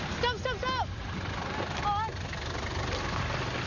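London black cab's engine idling steadily, with brief snatches of voices about half a second in and again about two seconds in.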